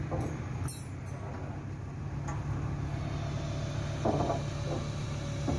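Furukawa Unic UR-V340 truck-mounted crane at work: the truck's engine runs steadily, driving the crane's hydraulics as the boom swings the load. The chains on the hanging spreader bar give a few short clinks, the loudest about three and a half seconds in.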